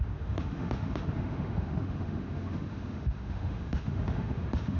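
Aerial fireworks shells bursting in a string of about eight sharp bangs, irregularly spaced with some in quick pairs, over a continuous low rumble.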